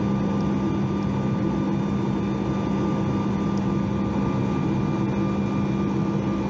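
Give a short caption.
Cabin noise of a Boeing 737 MAX 8 in flight, heard from a window seat beside its CFM LEAP-1B turbofan: a steady rush of air with an engine hum and whine.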